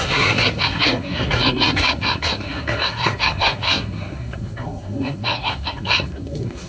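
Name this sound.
dog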